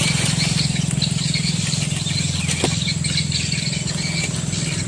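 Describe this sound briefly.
Steady chirring of forest insects, crickets and cicadas.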